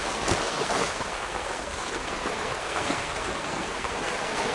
科蹄澳, Nangan Township - Waves and tides
On the rocky shore, Sound of the waves
Zoom H6+ Rode NT4